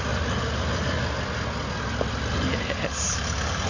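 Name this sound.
diesel engine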